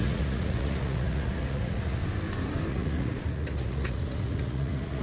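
Motorcycle engine running steadily, with road and wind noise, and a few faint clicks about four seconds in.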